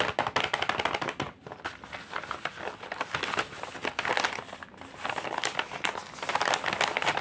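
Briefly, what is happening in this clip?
A hand-made paper bag being handled, folded and crinkled.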